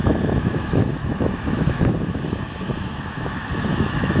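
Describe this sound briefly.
Twin-turbofan Embraer regional jet in United Express colours taxiing past at low power.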